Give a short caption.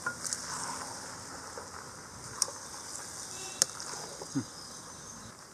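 Noodles sizzling softly in a hot stainless-steel frying pan as a metal spatula tosses them, with a few sharp clicks of the spatula against the pan.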